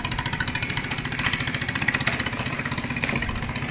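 The standard Mitsubishi GM 40 engine of a ketinting longtail racing boat running steadily on test, with a rapid, even chatter of firing pulses.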